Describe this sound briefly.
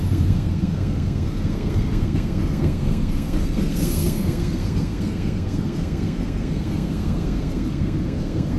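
Double-stack intermodal container train rolling past, its well cars' wheels on the rails making a steady low rumble.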